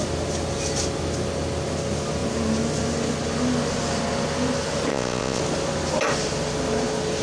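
Steady low hum of room noise, with one sharp click about two-thirds of the way through.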